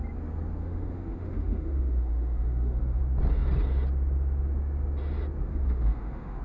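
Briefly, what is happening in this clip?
Car driving in city traffic, heard from inside the cabin: steady low engine and road rumble that swells and eases with speed.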